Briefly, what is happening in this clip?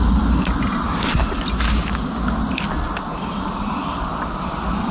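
A steady, high-pitched chorus of summer insects shrilling without a break. Under it runs a low rumble, with a few short clicks.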